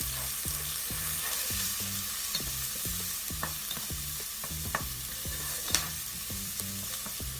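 Chopped onion and garlic paste sizzling in hot lard in a pot, stirred with a wooden spoon, the spoon scraping and knocking against the pot a few times, most sharply about five and a half seconds in.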